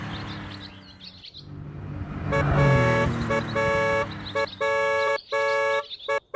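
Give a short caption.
A run of toy-vehicle and horse sounds: engine-like revving that glides up and down.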